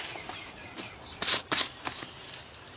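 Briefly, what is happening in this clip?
Banana-leaf-wrapped rice packets set one after another into a cane wicker basket: a string of short, crisp crackling rustles of dry leaf and light knocks against the cane.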